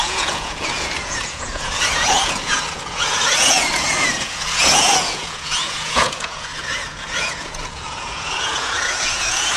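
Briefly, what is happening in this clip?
Traxxas Maxx Slash RC short course truck driving on a 6S battery: its electric motor whines, rising and falling in pitch as the throttle is worked.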